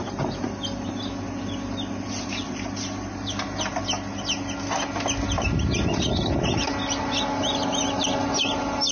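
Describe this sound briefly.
Newly hatched chicks peeping inside an incubator.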